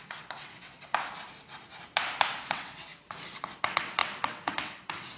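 Chalk writing on a blackboard: an irregular run of sharp taps and short scratchy strokes as letters are written.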